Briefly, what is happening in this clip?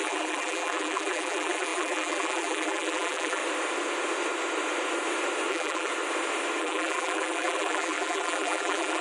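Steady, even machinery noise of a ship's engine room, with the main engine stopped for maintenance.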